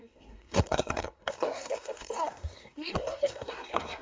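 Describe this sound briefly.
A metal potato masher and spoon knocking and clinking against a glass mixing bowl as water beads are mashed, with many sharp clicks, mixed with children's voices and laughter.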